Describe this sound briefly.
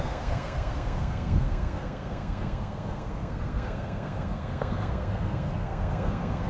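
Buffet restaurant hubbub.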